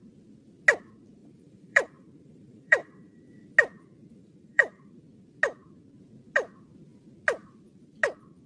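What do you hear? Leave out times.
Watercock calling.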